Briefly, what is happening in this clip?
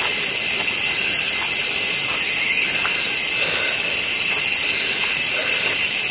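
Tropical forest ambience: a steady high-pitched insect drone, with faint footsteps on a dirt trail.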